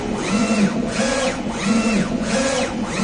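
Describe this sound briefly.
3360 UV flatbed printer's print-head carriage sweeping back and forth while printing on acrylic: a motor whine that rises in pitch, holds, and falls on each pass, about six passes in a steady rhythm.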